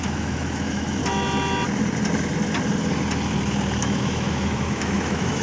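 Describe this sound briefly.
Diesel engine of an ACE hydra pick-and-carry crane running steadily as it moves a dump trailer hanging on its hook.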